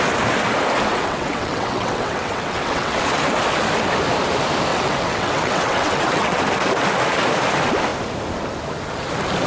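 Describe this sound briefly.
Small waves washing up a sandy beach, surging in and receding several times.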